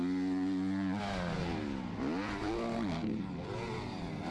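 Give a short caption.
Four-stroke motocross bike engines revving hard, their pitch repeatedly climbing and dropping as the riders rev, shift and back off.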